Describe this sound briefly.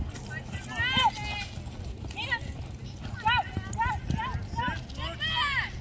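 A horse galloping on arena dirt during a barrel race run, with repeated short, high-pitched yells of encouragement over the hoofbeats.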